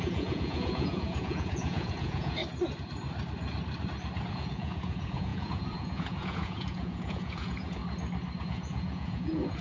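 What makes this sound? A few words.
engine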